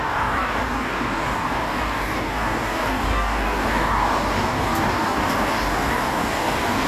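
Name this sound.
traffic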